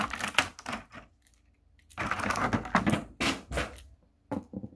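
Clear plastic packaging crackling and rustling, with small plastic clicks, as a mini flexible tripod is pulled out of it and handled. The sound comes in bursts: one in the first second, a longer one from about two to four seconds in, and short ones near the end.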